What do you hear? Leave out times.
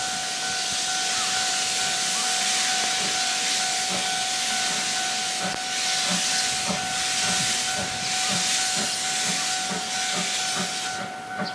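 Steam locomotive hissing as steam blows from its open cylinder drain cocks while it starts away.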